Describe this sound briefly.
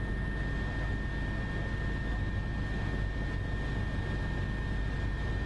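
Cabin noise of an Agusta A109S Grand twin-turbine helicopter in cruise flight, heard inside the cockpit: a steady, even drone of engines and rotor with a high, steady whine over it.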